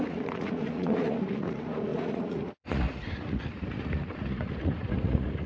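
A steady rumbling noise that cuts off abruptly nearly two and a half seconds in. It is followed by wind buffeting the microphone and irregular low knocks and rattles as a mountain bike rolls over a dirt trail.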